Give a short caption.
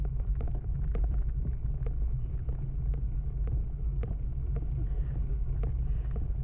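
Steady low rumble of wind and vibration on a moving action camera's microphone as it rides across a bumpy grass course, with the bike rattling over the ground.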